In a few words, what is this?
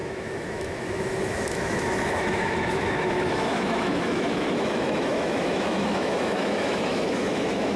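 freight train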